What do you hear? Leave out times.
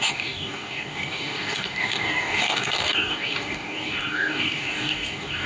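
Dog gnawing on a dry, weathered wooden stick: a few short bursts of chewing and scraping.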